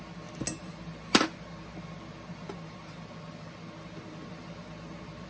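A steady background hum with a few sharp knocks and clicks of handling. Two knocks come close together about a second in, the louder one at about a second and a half, and fainter clicks follow later.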